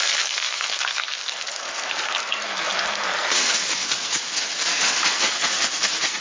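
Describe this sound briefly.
Hot oil in a cast-iron camp oven sizzling and crackling as potato chips deep-fry. It is a dense, steady hiss full of fine crackles that changes abruptly a few times.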